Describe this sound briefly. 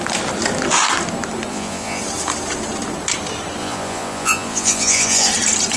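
Water poured from a canteen into a small cooking pot, trickling and dripping.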